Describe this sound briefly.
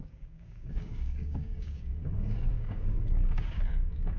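An old, high-mileage truck's engine revving hard under acceleration, heard from inside the cab.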